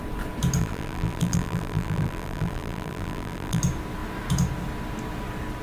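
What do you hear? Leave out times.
Computer mouse clicking: scattered single clicks at irregular intervals.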